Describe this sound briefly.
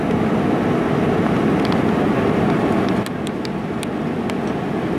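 Steady roar of jet airliner cabin noise on approach, engines and airflow heard from a window seat over the wing.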